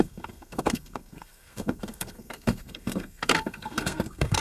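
Irregular knocks, thumps and light rattles on a bass boat's deck as a freshly landed largemouth bass is handled.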